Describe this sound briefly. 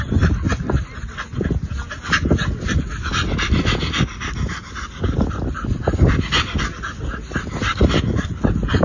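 White bull terrier panting hard, open-mouthed, as it plays with a soccer ball, with a low rumble underneath.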